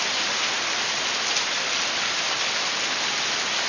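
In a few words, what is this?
rain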